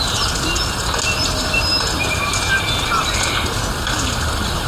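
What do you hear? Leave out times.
Steady rain with a scatter of drips and splashes, while birds chirp and whistle now and then.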